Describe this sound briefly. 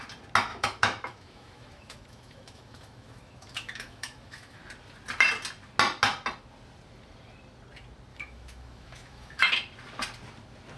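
Eggs being cracked one at a time against the rim of a ceramic plate.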